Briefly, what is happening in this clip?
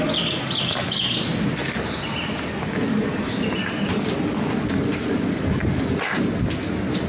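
Small birds chirping in short twittering phrases, a few times, over a low steady background murmur.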